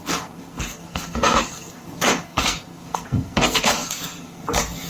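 Knife blade clicking and scraping against a plastic chopping board while cutting fish: an irregular string of short taps and scrapes, the sharpest about two seconds in and again about three and a half seconds in.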